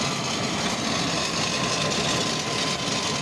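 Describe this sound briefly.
Steady high rushing hiss of a parked jet aircraft's turbine running, with a faint steady whine under it.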